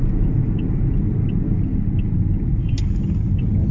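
Steady low rumble of road and engine noise inside a moving car's cabin, with a single sharp click about three seconds in.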